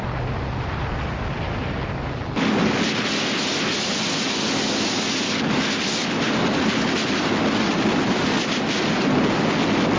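Wind rushing over the camera microphone of a motor scooter riding at speed, with a low engine and road rumble underneath. About two and a half seconds in, the sound suddenly jumps louder and hissier, and the wind rush takes over.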